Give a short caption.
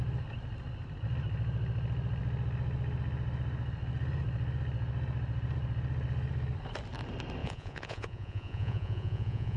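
Yamaha VMAX's V4 engine running under a rider cross-country over a rough field track.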